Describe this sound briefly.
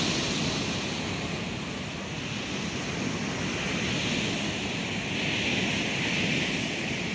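Recorded ocean waves crashing on the shore: a continuous wash of surf.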